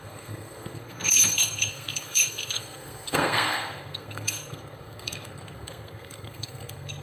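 Metal tool bits clinking and jangling together as they are handled, in a quick cluster about a second in, followed by a short rustle and a few lighter clicks.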